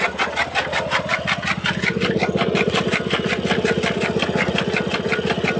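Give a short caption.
Small petrol engine running a belt-driven toka (chaff cutter) that chops green fodder, with a fast even pulse.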